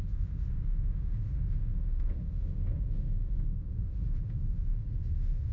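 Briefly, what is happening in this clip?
Steady low rumble inside a car driving on a rain-soaked road, with rain on the windshield and the wipers sweeping.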